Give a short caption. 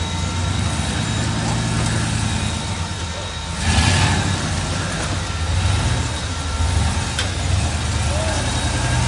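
Rock-crawler buggy's engine running at low revs under load, swelling and easing with the throttle as it crawls up a rock ledge.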